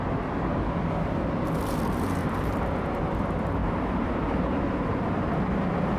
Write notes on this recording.
In front of the convenience store, Traffic Sound, Very hot weather, Zoom H2n MS+XY